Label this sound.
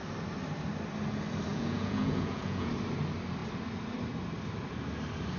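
thunder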